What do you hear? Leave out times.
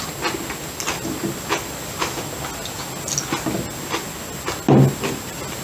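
Crunching of a seasoned corn tortilla chip being bitten and chewed close to the microphone.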